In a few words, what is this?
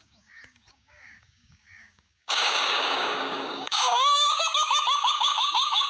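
laughter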